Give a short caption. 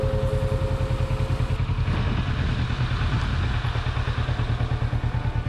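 Kawasaki Versys 650's parallel-twin engine running, a steady pulsing rumble.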